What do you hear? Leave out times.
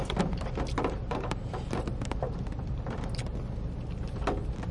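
Close-up eating sounds: chewing and wet mouth noises with scattered small clicks while a fried-chicken sandwich or wrap is eaten, over a steady low hum inside a parked car.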